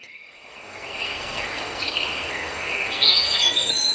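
Birds chirping over a steady hiss of outdoor background noise that swells about a second in, the chirps growing more prominent toward the end.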